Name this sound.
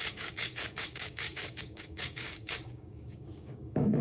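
salt grinder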